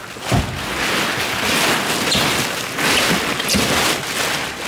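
Large plastic tarp crinkling and rustling as it is spread out and pulled over the sides of a pickup truck bed, with uneven crackles throughout.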